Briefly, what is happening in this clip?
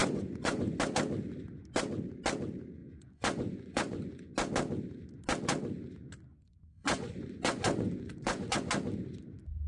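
Radical Firearms MHR AR-15 rifle in 5.56 firing strings of rapid semi-automatic shots, several fast strings separated by short pauses.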